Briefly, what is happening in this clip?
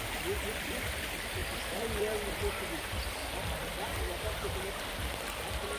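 Shallow river water running over a stony bed, a steady rushing sound, with faint voices in the distance.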